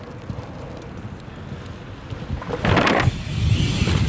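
Low outdoor background noise, then about three seconds in a short, loud rush as a mountain bike speeds up the folding kicker ramp close to the microphone and takes off.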